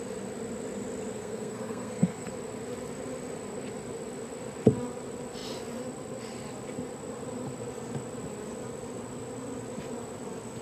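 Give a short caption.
A honeybee swarm buzzing in the air around a tree limb, a steady hum. The swarm keeps coming back to the limb, which the beekeeper takes as a sign that the queen was not caught.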